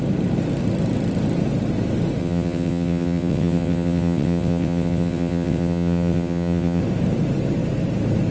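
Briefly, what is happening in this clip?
Diesel engine of a JCB backhoe loader running steadily at low revs, a constant low hum.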